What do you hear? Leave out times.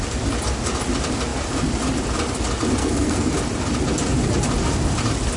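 Steady rain during a thunderstorm.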